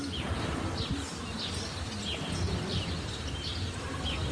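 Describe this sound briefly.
Small birds chirping and twittering in quick, scattered high calls, over a steady low background rumble.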